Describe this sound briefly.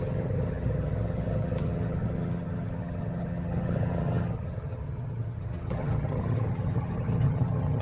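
Scania V8 truck engine, heard from inside the cab, pulling under throttle.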